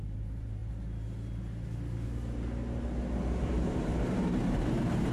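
A motor vehicle drawing near and passing: a low engine hum with road noise that grows steadily louder, loudest near the end.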